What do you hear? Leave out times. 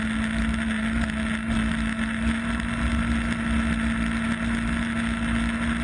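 Yamaha Apex snowmobile's four-stroke four-cylinder engine running at a steady cruising speed, with a constant engine tone over the rush of wind.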